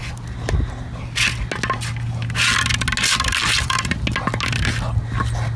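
A boxer dog nosing and pawing a rubber ball along rough asphalt: scraping and scuffing in bursts, the longest and loudest from about two and a half to three and a half seconds in.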